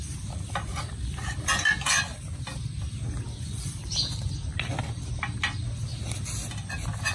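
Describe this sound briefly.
Two puppies eating from a stainless-steel divided food tray, their muzzles and teeth clinking and scraping against the metal.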